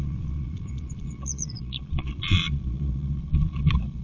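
Blue tits moving about inside a wooden nest box: a few short, high, falling chirps about a half to one seconds in, then scratching and several sharp knocks against the box as a second adult comes in through the entrance hole. A steady low hum lies under it.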